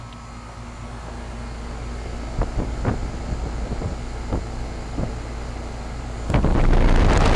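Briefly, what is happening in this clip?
A 2004 Goodman 3.5-ton heat pump condensing unit running in cooling mode, with its compressor and fan giving a steady low hum.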